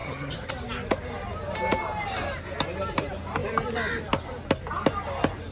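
A heavy fish-cutting knife chopping a big diamond trevally into chunks on a round wooden chopping block: sharp, hard chops of the blade through the fish into the wood, about two a second at a steady working pace.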